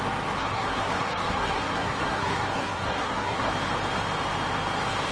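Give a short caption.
Fire engine running steadily as it pumps water to an aerial ladder's jet, heard as a loud, even, unchanging rush of engine and water noise.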